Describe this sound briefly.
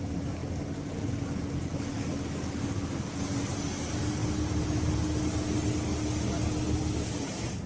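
River shuttle boat's engine running.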